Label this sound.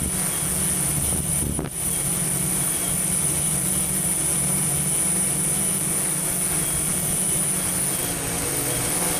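drone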